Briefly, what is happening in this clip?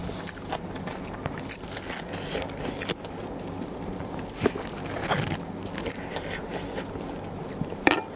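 Close-miked chewing of a mouthful of spicy Thai papaya salad, with irregular clicks and crunches.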